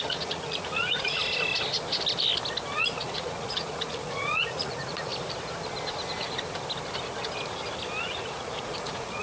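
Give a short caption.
A flock of red-necked phalaropes calling: short, sharp rising chips scattered through.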